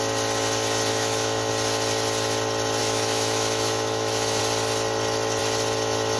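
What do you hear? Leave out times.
Small electric air compressor running steadily with a hum, under the continuous hiss of a paint spray gun spraying.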